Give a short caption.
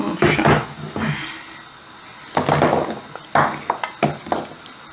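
Metal clicks and knocks from a hinged, long-handled metal tartlet mould being opened and tapped on a wooden board, with the baked pastry cups dropping out onto the board. The knocks come in several short clusters with quiet gaps between them.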